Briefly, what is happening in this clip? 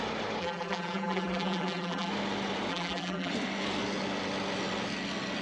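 Heavy diesel truck engine running steadily, heard from inside the cab, with a constant low hum.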